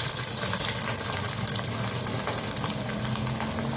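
Cauliflower vadai patties deep-frying in hot oil in a steel kadai: a steady sizzle dotted with many small crackles and pops as fresh patties go into the oil.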